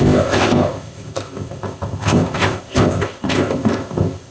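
IKEA wooden gateleg table being unfolded, its hinged leg frame swung out and its drop leaf raised: a series of wooden knocks, clunks and scraping rubs, loudest in the first second.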